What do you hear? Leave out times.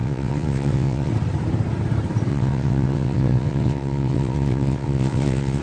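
Motorcycle engine running while riding, with steady rumbling wind and road noise over the microphone.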